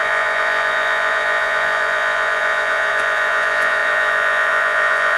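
Tsunami sound decoder playing a steady EMD 710 diesel engine sound through the HO-scale Kato SD90MAC model's small speaker as the locomotive runs, thin and without low rumble.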